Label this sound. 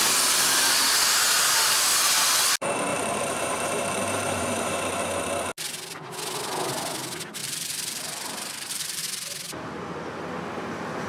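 hand saw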